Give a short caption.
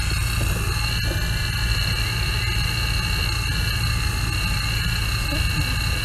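Caterpillar 235 hydraulic excavator at work: the diesel engine runs steadily under a high whine that shifts down and back up in pitch several times.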